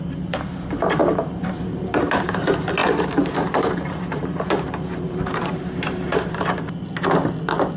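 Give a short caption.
Plastic toy marble-run pieces being pressed and snapped together, giving irregular sharp clicks and knocks, some in quick runs.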